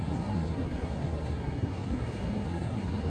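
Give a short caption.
Steady engine and tyre noise heard from inside a moving car's cabin.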